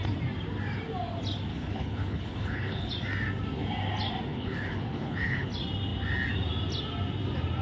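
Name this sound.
bird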